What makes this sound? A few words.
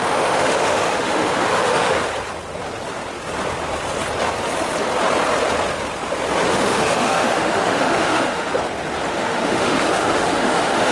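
waves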